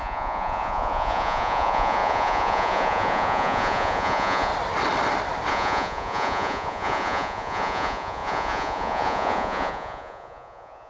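The Midland Pullman, a diesel High Speed Train set with Class 43 power cars, approaches and passes at speed. The rush of the train builds, then carries a rhythmic clickety-clack of wheels over the rail at about two beats a second. It falls away quickly about nine and a half seconds in as the train clears.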